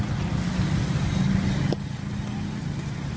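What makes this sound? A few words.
traffic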